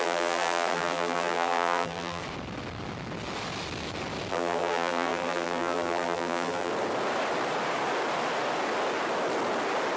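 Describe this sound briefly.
Freefall wind rushing loudly over a helmet camera's microphone during a wingsuit skydive. The rush shifts abruptly in tone several times, the deep part dropping out and coming back.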